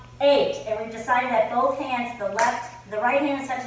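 A woman speaking in short phrases, with a faint steady hum underneath.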